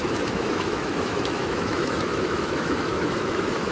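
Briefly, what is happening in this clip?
Small, shallow rocky mountain creek running over stones: a steady rush of flowing water.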